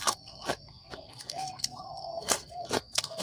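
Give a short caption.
Birds calling in repeated short chirps over a steady high-pitched insect drone, with sharp clicks of eating close to the microphone.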